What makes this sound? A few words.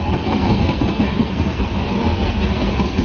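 passenger train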